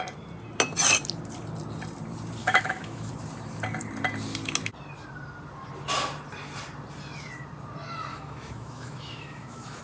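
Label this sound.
kitchen utensils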